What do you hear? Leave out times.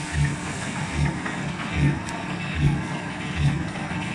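Stainless steel flanging and crimping machine running, spinning a cylindrical steel shell while its rollers turn out a flange on the bottom edge.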